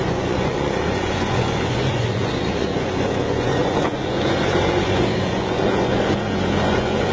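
Honda ATV's single-cylinder engine running steadily at cruising speed as it rides along the road, its engine note wavering a little in pitch.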